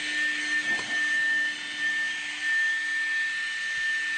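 Electric power tool motor running at a steady speed: one high whine over a hiss, with no change in pitch.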